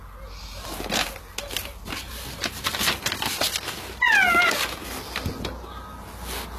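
A single short high cry that falls in pitch, about half a second long, with light rustling and clicks before it.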